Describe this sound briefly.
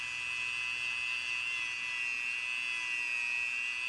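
Dremel rotary tool spinning a small buffing pad against a steel lockpick blade, a high electric whine. Its pitch dips and recovers several times as the pad is pressed on and eased off the blade.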